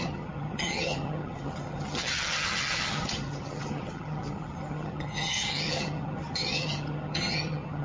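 A knife blade scraping along the rim of a metal tart ring as it trims excess shortcrust dough. There is one loud rasping scrape about one and a half seconds in and several shorter scrapes later, over a low steady hum.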